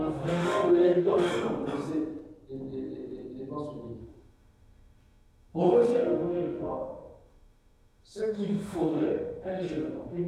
Ottignies-Louvain-la-Neuve, Belgique - A course of economy
A course of economy, in the Agora auditoire.
Ottignies-Louvain-la-Neuve, Belgium, 11 March 2016, 17:05